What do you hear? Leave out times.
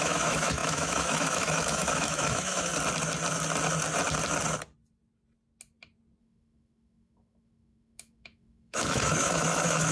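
BlendJet portable blender running, crushing ice cubes into an oat-milk protein shake.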